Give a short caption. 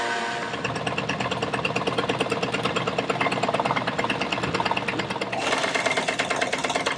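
Industrial sewing machine with a belt-driven motor: the motor hums steadily.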